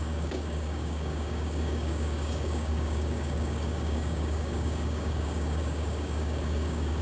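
Two sharp clicks about half a second apart near the start, over a steady low hum and hiss.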